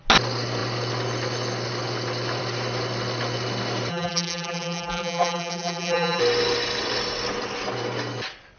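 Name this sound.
drill press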